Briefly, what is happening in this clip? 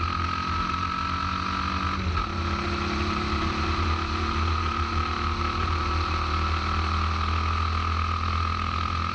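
Formula Vee racing car's air-cooled Volkswagen flat-four engine running hard at racing speed, heard onboard. The note is steady.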